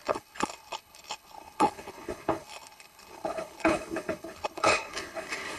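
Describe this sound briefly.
Handling noise from a phone and its TPU screen protector: fingers rubbing and pressing along the film, with scattered small clicks and a few sharper knocks of the phone being moved and set down.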